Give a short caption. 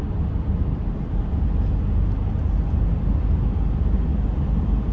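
Steady low road and engine rumble of a vehicle driving through a road tunnel at about 50–60 km/h, heard from inside the vehicle.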